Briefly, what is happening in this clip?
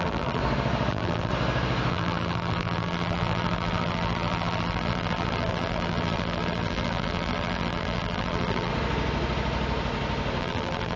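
Kawasaki Ninja 300's 296 cc parallel-twin engine idling steadily.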